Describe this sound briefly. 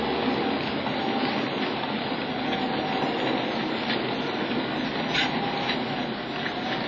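Model Class 37 diesel locomotive running on a model railway layout, its motor whirring steadily and the wheels of the locomotive and its hopper wagons clicking over the track.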